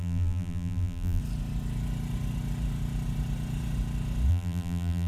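An engine idling steadily: a constant low hum, heard from inside a car, with a brief swell about four and a half seconds in.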